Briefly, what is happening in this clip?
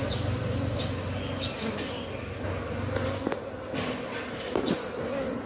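A colony of honeybees buzzing steadily as the hive is opened and a brood comb frame is lifted out.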